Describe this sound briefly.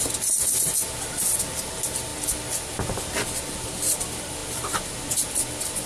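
Small pieces of polystyrene foam being handled, broken and pressed onto a painted box, making faint, irregular scratching and scraping with scattered light ticks.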